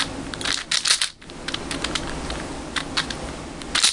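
Plastic clicking and clacking of a Moyu Weisu 4x4x4 speedcube's layers being turned and pushed past offset layers in a corner-cutting test. The louder clacks come about a second in and again near the end.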